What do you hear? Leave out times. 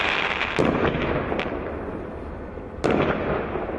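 Kimbolton 19-shot firework cakes firing: a dozen or so sharp reports at irregular intervals as shots launch and burst.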